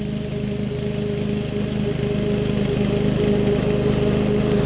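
Rover OHV 910 196cc single-cylinder engine of a walk-behind mower running steadily at fixed throttle while the mower cuts grass, growing louder as it comes closer.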